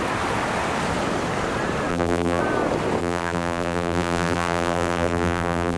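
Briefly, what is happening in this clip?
Steady beach ambience: surf washing in, with wind buffeting the microphone.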